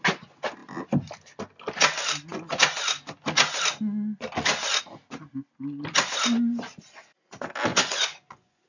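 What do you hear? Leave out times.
Salvaged wooden boards being handled and fitted against a framed wall, giving irregular wood-on-wood scraping, rubbing and knocks, with a few short low creaks.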